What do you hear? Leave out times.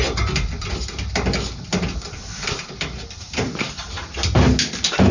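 Irregular knocks, scrapes and clunks of hands handling and fitting a furnace's sheet-metal cabinet around its blower compartment.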